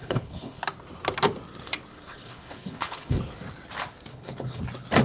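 Scattered sharp clicks and light knocks from plastic car parts being handled and fitted by hand.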